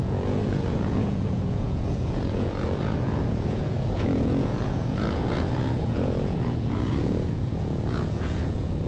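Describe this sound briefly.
Sport quad (ATV) engine running under way, its pitch rising and falling as the throttle is worked, with the engines of other dirt bikes and quads riding alongside in the mix.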